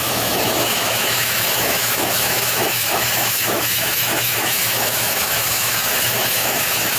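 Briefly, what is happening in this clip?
Hot-water pressure washer spraying onto a John Deere 720 pony motor and its transmission: a steady, loud hiss of the jet against the metal, shifting a little as the wand moves, with a low steady hum underneath.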